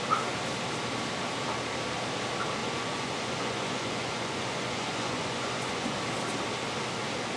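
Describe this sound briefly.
Steady room noise.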